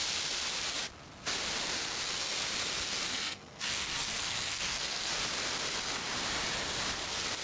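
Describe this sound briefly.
Grex Tritium TS airbrush with a 0.5 mm nozzle spraying unthinned acrylic paint at 20 psi.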